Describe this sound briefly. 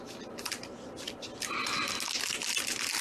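Foil trading-card pack wrapper being torn open and crinkled by hand: a few light crackles.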